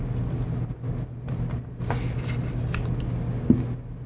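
A Glock 19 pistol being handled: a few faint light clicks, then a soft knock near the end, over a steady low hum.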